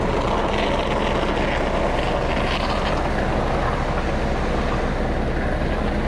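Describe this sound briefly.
Steady machine drone with an even hiss as urethane foam is pumped through a hose-fed gun into the seam between SIP panels.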